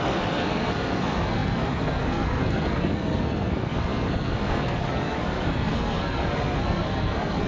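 Tsunami floodwater rushing and churning in a loud, steady wash of noise, with wind buffeting the microphone.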